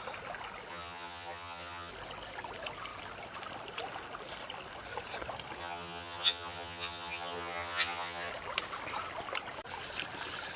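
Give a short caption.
Shallow stream trickling over stones, a steady rush of water.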